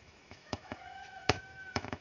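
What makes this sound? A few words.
embroidery needle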